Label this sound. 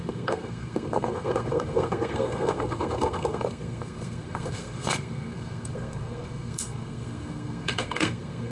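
marker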